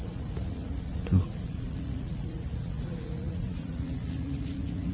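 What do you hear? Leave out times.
Insect chorus, such as crickets, making a steady high-pitched drone that never lets up, over a low rumble.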